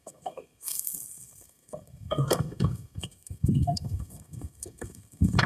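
Irregular rustling, scraping and knocks close to the microphone, with a brief hiss about half a second in.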